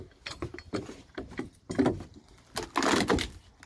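A steel deck wrecker tool prying up old deck boards: scattered knocks as its head strikes and bites the wood, then a longer creaking, cracking noise about three seconds in as a rotten board gives way under the lever.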